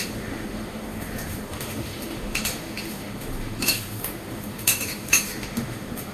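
Metal spoons clinking and scraping against ceramic plates and bowls as two people eat, with a scattering of short, light clinks, some in quick pairs.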